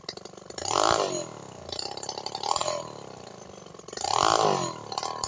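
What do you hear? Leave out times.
Stihl 070 chainsaw, a big single-cylinder two-stroke. It gives a string of short, uneven revs.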